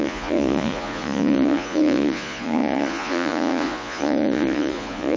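Steller sea lion bulls roaring: a string of short, low roars, one after another, from males squabbling over positions on the shore rocks.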